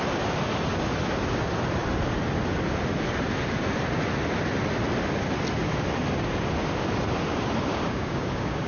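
Ocean surf breaking and washing on a sandy beach: a steady rushing noise, with some wind on the microphone.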